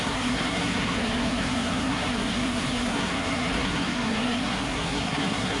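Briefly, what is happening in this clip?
Wood-Mizer LT35 portable bandsaw mill running steadily, its band blade sawing through a Douglas fir log.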